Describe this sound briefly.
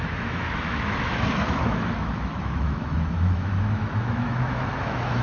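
Street traffic: a string of cars passing one after another on a multi-lane avenue, the tyre noise swelling and fading with each pass over a low engine rumble.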